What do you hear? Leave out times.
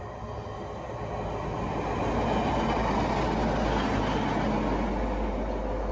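A single-car Class 153 diesel multiple unit passing through a station at speed without stopping.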